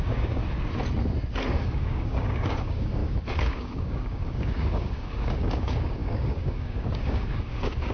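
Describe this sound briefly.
Wind buffeting a chest-mounted GoPro microphone as a full-suspension mountain bike rolls over rocky trail, with frequent knocks and rattles from the tyres and bike hitting rock.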